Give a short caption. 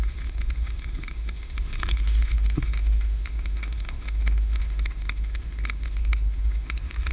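Wind buffeting an action camera's microphone: a steady low rumble with scattered small clicks and knocks.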